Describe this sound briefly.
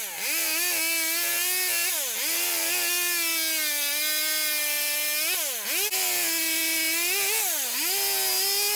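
Gas chainsaw running hard while carving wood. It is held at a steady high pitch through longer cuts.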